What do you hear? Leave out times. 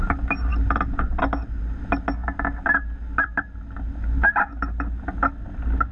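Wind buffeting the microphone of a camera mounted on a hang glider's wing as the glider launches and flies, a steady deep rumble. Short irregular higher-pitched chirps and flutters run over the rumble.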